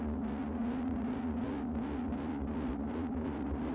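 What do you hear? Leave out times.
Riding noise of a bicycle picked up by a bike-mounted action camera: a loud, steady hum that wavers slightly in pitch, over a rough rattle from riding on asphalt.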